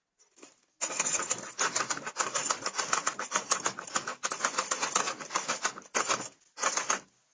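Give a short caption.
Homemade spring-loaded plunger chopper made from a plastic jar, pressed rapidly over and over.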